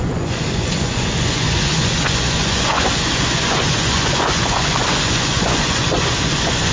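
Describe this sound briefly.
Raw steak sizzling on the grate of a folding firebox stove over lump charcoal: a steady hiss with scattered pops and crackles.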